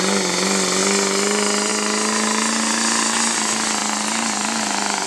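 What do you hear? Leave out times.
Chevrolet Silverado's Duramax turbo-diesel running at high revs under full load while dragging a pulling sled.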